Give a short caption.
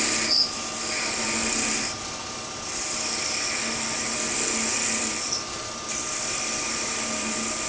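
Wood lathe running with a steady motor hum while a small turning chisel takes light, delicate cuts on a thin spinning spindle of wood.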